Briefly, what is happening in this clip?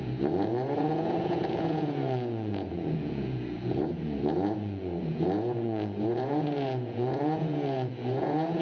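1993 Toyota Corolla's four-cylinder engine revved repeatedly through an aftermarket stainless full exhaust with a four-into-one header. A few slow, drawn-out revs come first.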